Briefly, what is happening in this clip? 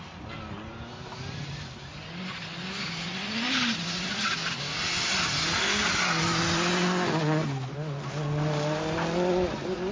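Rally car engine revving hard and dropping repeatedly as the car is driven flat out through a loose dirt and grass section.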